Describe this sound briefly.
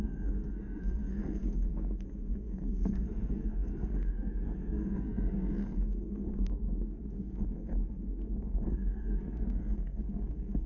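Electric mountain bike riding along a dirt trail: a steady low rumble of tyre and wind noise on the bike-mounted camera's microphone, with small rattles from bumps and a faint whine that comes and goes.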